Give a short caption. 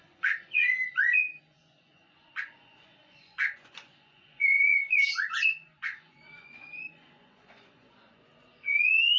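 White-rumped shamas calling: short whistled phrases, some sliding up or down in pitch, broken again and again by sharp clicking notes.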